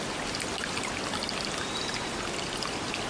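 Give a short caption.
Small woodland stream trickling and splashing over rocks, with scattered small drips and ticks of water.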